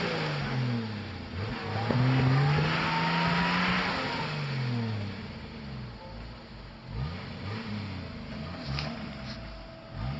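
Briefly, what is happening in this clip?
An off-road 4x4's engine revving hard while its wheels spin in deep mud, stuck and trying to drive out.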